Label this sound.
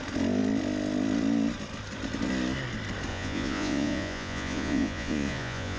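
dirt bike engine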